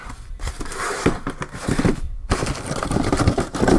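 Cardboard scraping and rustling as sealed hobby boxes are slid out of a corrugated cardboard shipping case, with a sharp knock about a second in and a louder knock near the end as a box is set down on the stack.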